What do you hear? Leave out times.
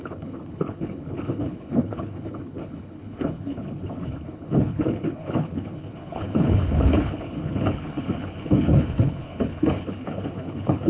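Water rushing along and slapping against the hull of a Lightning sailing dinghy sailing fast through choppy water.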